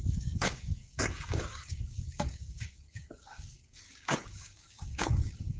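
A hoe chopping into and turning wet clay mud, a sharp strike about every second.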